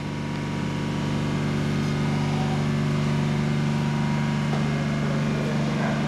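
Steady low hum of machine-tool workshop machinery, holding several even tones with no breaks or rhythm.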